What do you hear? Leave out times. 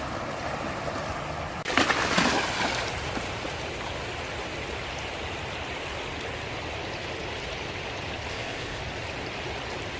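Rain-swollen river rushing over rocks: a steady flowing-water noise.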